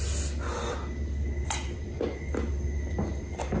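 Close-up mouth sounds of biting and chewing a slice of crisp green Indian mango: a soft rustle at first, then several short, sharp crunches and wet clicks. A steady low hum runs underneath.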